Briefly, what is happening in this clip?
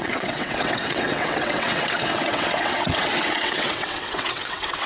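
A donkey-drawn plough scraping and crunching through dry, stony vineyard soil, with many small clicks and rattles.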